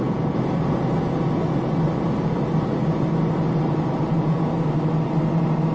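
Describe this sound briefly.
Dark, eerie horror ambience: a steady, dense drone of many held low tones.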